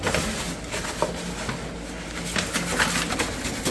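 Paper flour bag rustling and crinkling as hands shake flour-breaded shrimp inside it to knock off the excess breading: a run of irregular, crisp crackles.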